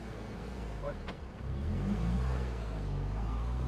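Car engine pulling away from a standstill, growing louder about one and a half seconds in as the car accelerates off.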